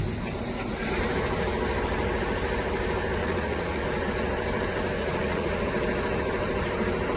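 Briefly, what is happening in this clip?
Double-head automatic CNC sewing machine for heavy materials running, a steady mechanical hum with a high whine and several steady tones.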